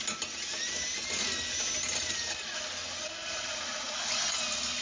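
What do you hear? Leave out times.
Cordless drill running a 1/4-inch twist bit through aluminum tubing to open up pilot holes: a steady motor whine in three long runs with short pauses between.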